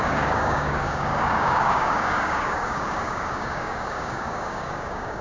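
Jet engines of a taxiing Boeing 737-800 (CFM56 turbofans) at taxi power, a steady roar that slowly grows fainter.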